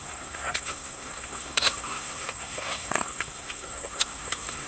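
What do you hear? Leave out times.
Shallow stream running steadily over rocks, with scattered sharp clicks and taps of metal spoons scraping the cooked ostrich eggshell and the mouth sounds of eating.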